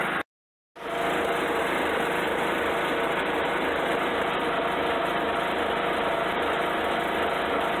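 Riding lawn mower engine running steadily, staying on with the seat safety switch bypassed and no one on the seat. The sound cuts out completely for about half a second about half a second in.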